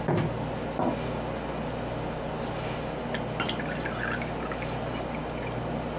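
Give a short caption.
Sharp clinks and knocks of a glass sake bottle and a ceramic cup being handled on a wooden counter.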